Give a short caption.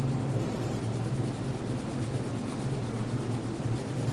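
Coloured pencil scratching steadily on paper as an area is shaded in, over a steady low hum.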